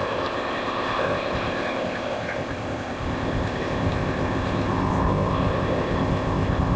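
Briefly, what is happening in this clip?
Kubota farm tractor's diesel engine running hard under load as it pushes through deep mud with its rear rotary tiller, the engine note rising and falling again and again.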